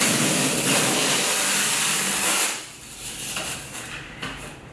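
Clear packing tape being pulled off the roll of a handheld tape gun across a cardboard box. It makes a loud, continuous tearing screech for about two and a half seconds, then gives way to quieter rubbing and a few taps as the tape is pressed down and handled.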